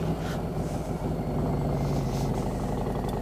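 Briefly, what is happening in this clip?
Motorcycle engine running steadily at low road speed, heard from on the moving bike.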